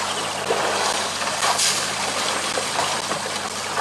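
African elephant herd drinking and wading in a shallow waterhole: water sloshing and splashing, with a few short splats, over a faint steady low hum.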